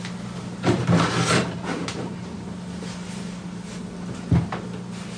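Handling noise from a curved monitor being tilted and turned on its stand: a scraping rustle about half a second in, then one sharp knock, over a steady low hum.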